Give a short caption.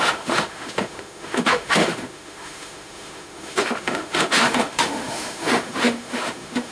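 Irregular plastic clicks, knocks and rubbing from an HP 2652 printer-scanner's casing as it is handled and turned over by hand.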